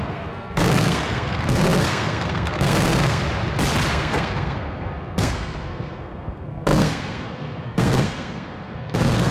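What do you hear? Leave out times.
Daytime fireworks display.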